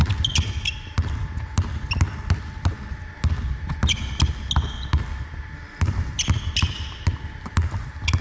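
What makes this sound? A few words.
basketball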